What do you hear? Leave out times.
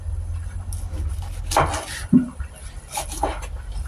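Eggs being cracked against the rim of a bowl to separate the whites for beating.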